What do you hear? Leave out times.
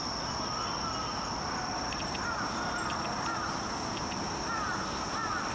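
Steady high-pitched insect drone over outdoor background noise, with two bursts of short chirps.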